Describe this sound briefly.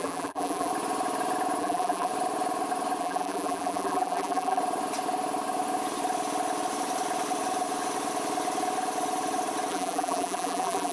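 Steady mechanical running noise from a homemade model steam engine driven by compressed air.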